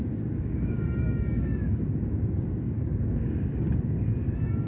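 Steady low rumble inside a jet airliner's cabin as it rolls at speed along a waterlogged runway, spray flying off the wheels and engines. Over it, twice, a short high-pitched wavering cry rises and then dips, about a second in and again near the end.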